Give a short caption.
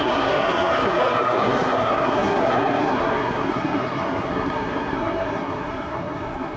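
A Prague metro train pulling out of the station.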